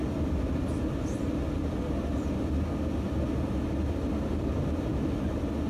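Steady low rumble of a passenger train running at speed, heard from inside the carriage.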